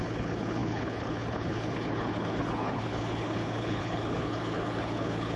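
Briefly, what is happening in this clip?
Motorcycle engine running at a steady cruising speed, with a constant rush of wind and road noise.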